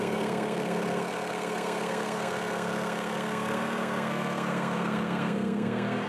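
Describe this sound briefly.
Honda EU2000i inverter generator's small single-cylinder four-stroke engine running steadily inside a plywood quiet box.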